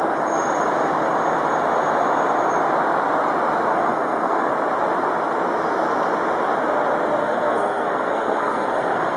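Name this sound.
background noise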